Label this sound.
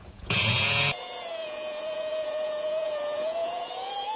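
power saw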